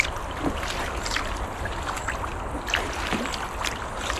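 Kayak paddling on a calm river: paddle blades dipping and dripping, with small irregular splashes and water lapping against the hull, over a steady low rumble.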